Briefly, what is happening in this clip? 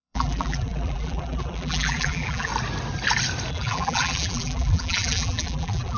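Shallow pond water splashing and trickling in short bursts, about seven of them, as hands scoop snails up out of it.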